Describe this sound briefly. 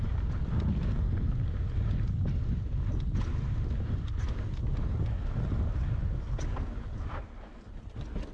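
Wind buffeting the microphone during a mountain bike ride, with the bike clattering and knocking irregularly over rough trail.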